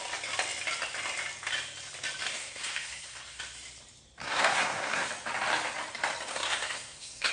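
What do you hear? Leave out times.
Small plastic toy blocks clattering and rattling against each other as a hand rummages through them and lifts them out of a plastic bag, in dense runs with short pauses.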